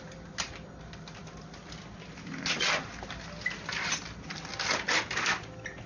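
Rustling, crinkling handling noises in several bursts through the second half, with a single sharp click about half a second in, over a steady low hum.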